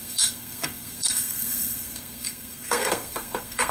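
Sharp clicks and knocks from handling a rubber jewelry mold at a wax injector: one loud click about half a second in, two lighter ones in the next second with a brief faint hiss after, then a quick run of lighter taps near the end.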